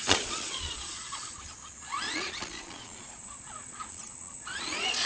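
Traxxas Bigfoot RC monster truck landing off a jump ramp with a sharp knock, then its electric motor whining up in pitch twice as it accelerates.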